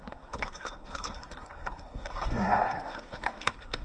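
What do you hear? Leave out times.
Metal climbing hardware, carabiners and harness fittings, clinking and jangling in irregular clicks as the gear is handled and put on.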